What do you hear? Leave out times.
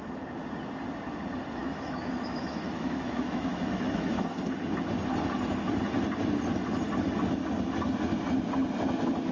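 A Class 73 electro-diesel locomotive hauling a Network Rail test train approaches and runs past, getting steadily louder.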